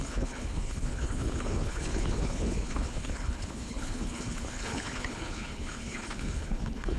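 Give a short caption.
Knolly mountain bike riding down a dirt singletrack: wind rushing over the microphone and the rumble of the tyres on dirt, with frequent small knocks and rattles from the bike over the rough trail.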